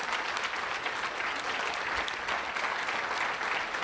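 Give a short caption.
A roomful of people applauding steadily and warmly.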